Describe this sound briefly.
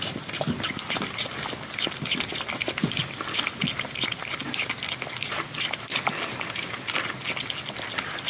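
Virginia opossums chewing and smacking food from a plastic dish: an irregular run of small wet clicks and smacks, with a few louder ones.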